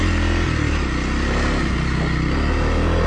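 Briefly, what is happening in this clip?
Kawasaki KLX300R dirt bike's single-cylinder four-stroke engine running under way on a trail, revving up and down.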